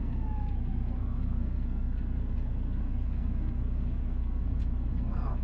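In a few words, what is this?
siren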